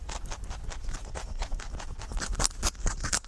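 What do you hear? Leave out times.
A rabbit chewing carrot close to a microphone: fast, continuous crunching and crackling clicks.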